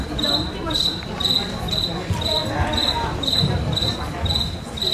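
A cricket chirping steadily, about two short trilled chirps a second, over a low background murmur.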